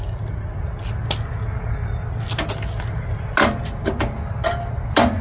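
Scattered clicks and snaps of a headlight retaining ring and spring being worked into place by hand on the headlight mount, the loudest snaps near three and a half seconds in and just after five.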